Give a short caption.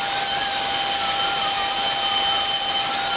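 CNC Shark's router spindle running with a steady whine while its small bit carves a pocket into a plywood panel. A fainter tone wanders slightly up and down under the whine.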